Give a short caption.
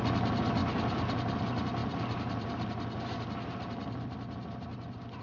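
A steady mechanical ratcheting clatter of very rapid clicks.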